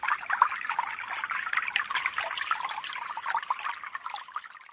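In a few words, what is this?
water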